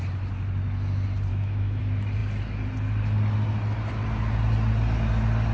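A motor vehicle's engine running steadily, a low drone that grows slightly louder toward the end.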